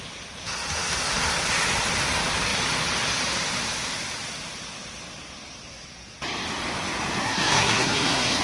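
Atlantic surf breaking on a sandy beach: two waves swell up and wash in, the second coming in suddenly about six seconds in and loudest near the end.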